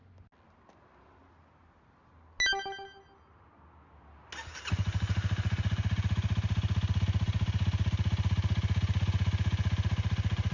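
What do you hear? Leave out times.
A short bright beep.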